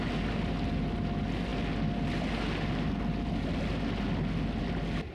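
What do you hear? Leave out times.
A sailing yacht's diesel engine running steadily under way.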